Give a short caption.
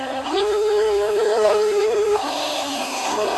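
Electric motors of a WLtoys 16800 RC excavator whining as the boom, arm, bucket and turntable are worked in turn.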